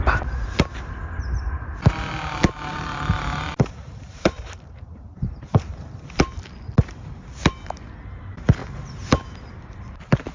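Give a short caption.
Football being kicked and caught in latex-palmed goalkeeper gloves, over and over.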